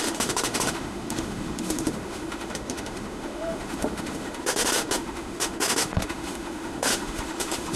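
Sharp clicks and clinks of objects being handled and set down on a steel plate, loudest in quick clusters about four and a half to six and a half seconds in, over a low steady background sound.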